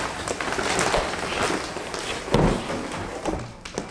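Plastic wrapping crinkling and cardboard scraping as a ring light in its padded carrying bag is pulled up out of its cardboard shipping box, with scattered knocks and a thump about two and a half seconds in.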